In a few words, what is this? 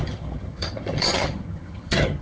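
coffee grinder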